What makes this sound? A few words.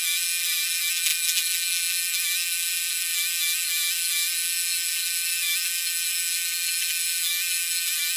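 welder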